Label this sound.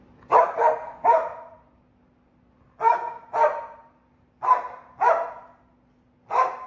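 dog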